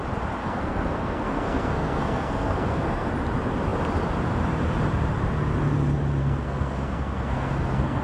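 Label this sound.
jet engine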